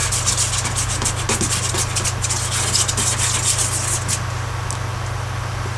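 Paintbrush scrubbing quick, scratchy strokes across the painting surface, several a second, stopping about four seconds in. A steady low hum runs underneath.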